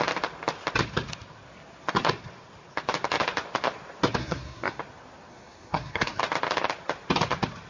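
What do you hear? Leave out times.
Aerial fireworks display.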